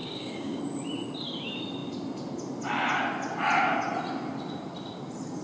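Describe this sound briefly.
Roe deer barking.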